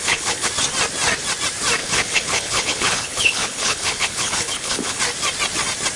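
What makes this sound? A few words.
wood lathe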